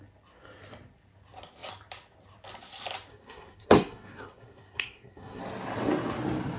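Close mouth and handling sounds at a meal table: faint clicks, a sharp knock on the wooden table about three and a half seconds in, then a couple of seconds of rough crunchy chewing noise near the end.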